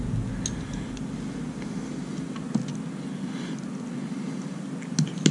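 Small clicks and taps of a screwdriver and knife parts being handled on a rubber work mat: scattered faint ticks, then three sharp clicks close together a little after four and a half seconds in, over a steady low hum.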